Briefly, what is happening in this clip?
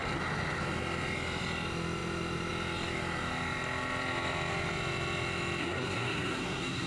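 Dirt bike engine running at a steady speed, heard from the rider's own bike.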